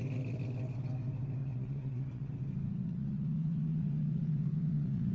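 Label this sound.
car engine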